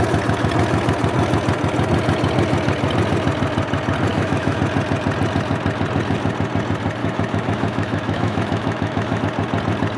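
Dnepr MT16 motorcycle's 650 cc flat-twin engine idling steadily, with a rapid even pulse.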